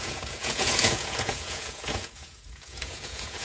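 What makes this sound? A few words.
plastic packaging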